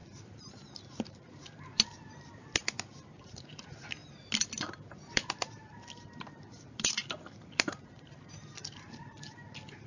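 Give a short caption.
Raw eggs being cracked by hand into a plastic mixing bowl, one after another: sharp, irregular shell cracks and clicks, with the empty shells set down on a plate.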